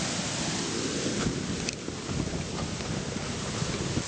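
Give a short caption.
Debris flow of a mountain torrent: a steady rushing of muddy water carrying rocks.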